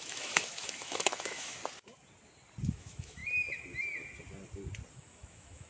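Rustling handling noise with several sharp ticks for about two seconds, which cuts off abruptly. Then come a few low thuds, and a bird gives two short arched chirps, rising and falling, in the middle.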